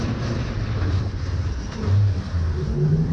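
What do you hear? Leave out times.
Suzuki GSF1200 Bandit's inline-four engine running at low road speed, its pitch shifting as the throttle opens and closes, with wind rushing past.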